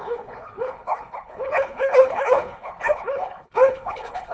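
Several dogs barking at once, a dense run of short overlapping barks with no let-up. It breaks off abruptly about three and a half seconds in and starts again at once.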